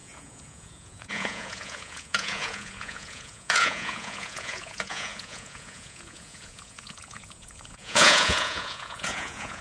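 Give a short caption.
Water splashing and pouring in several bursts as lychees are tipped from a basket into a large pan of water and ice and scooped with a wire strainer.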